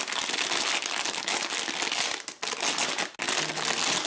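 Plastic packaging bag crinkling and crackling loudly as hands pull it open to get a squishy toy out.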